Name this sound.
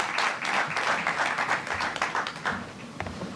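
applause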